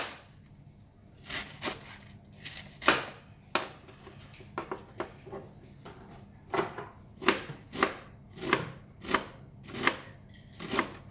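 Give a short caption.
Chef's knife chopping cabbage into small cubes on a plastic cutting board.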